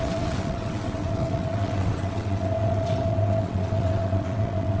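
Steady hum of laundromat machinery carrying one constant tone, with faint rustling of clothes being loaded into a coin-operated drum dryer.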